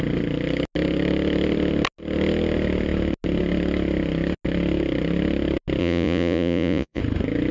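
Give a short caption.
Dirt bike engine running under load and revving up and down as it is ridden, picked up by a helmet-mounted camera.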